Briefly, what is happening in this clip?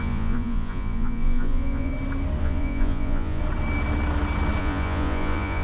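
Mercedes-Benz Actros 510's straight-six diesel engine running at low revs as the tractor unit reverses an articulated trailer, heard from inside the cab.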